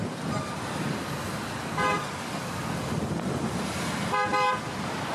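A vehicle horn toots once briefly about two seconds in, then twice short and loud near the end, over a steady background rush of traffic and wind.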